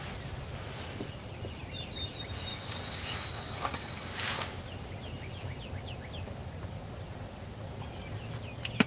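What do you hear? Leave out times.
Wild turkeys and songbirds in a spring field: songbird trills and chips come and go.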